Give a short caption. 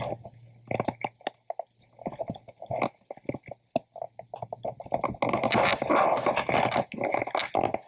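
Irregular close-up rustling, scraping and clicking of hands handling fishing tackle right at the camera's microphone, as a Rooster Tail spinner is tied on and cast on an ultralight spinning rod and reel.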